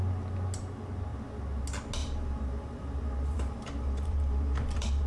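Scattered sharp clicks and taps from a computer mouse and keyboard, about nine spread irregularly, over a steady low hum.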